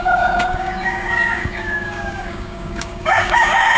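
Rooster crowing: a drawn-out call early on, then a louder full crow starting about three seconds in.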